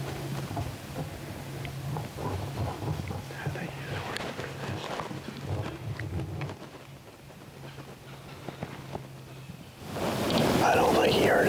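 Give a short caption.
Low outdoor background of rustling with a faint steady hum and a few light clicks.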